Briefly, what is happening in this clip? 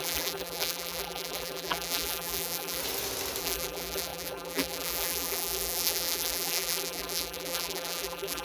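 Fried rice sizzling in a pan while it is stirred and turned with a wooden spatula, a steady frying hiss with a few sharp knocks of the spatula against the pan.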